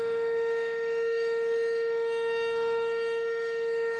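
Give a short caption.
Sentry 10V2T two-tone outdoor warning siren sounding a steady alert during a test, holding one unchanging loud chord with no rise or fall.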